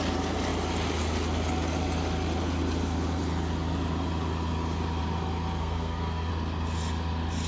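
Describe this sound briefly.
Amazone Profihopper ride-on mower-collector running steadily at work, picking up frozen leaves from frosty grass.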